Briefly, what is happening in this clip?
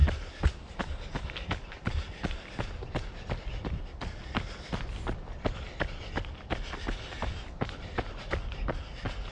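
A runner's footsteps on a leaf-strewn dirt woodland trail, a steady, even running rhythm of short thuds, with a low rumble beneath.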